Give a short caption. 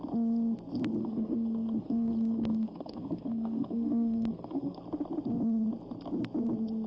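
Underwater chorus of some sixty toadfish.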